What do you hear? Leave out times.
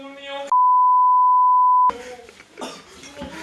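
Censor bleep.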